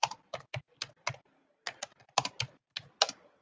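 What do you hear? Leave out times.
Typing on a computer keyboard: quick runs of keystrokes.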